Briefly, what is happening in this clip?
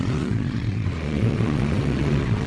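Quad bike engines running at low speed, a loud, steady drone throughout.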